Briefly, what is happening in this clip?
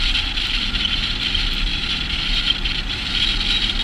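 Volvo FH16 700 truck's 16-litre straight-six diesel running as the truck drives on a snowy road, heard under steady wind and road hiss.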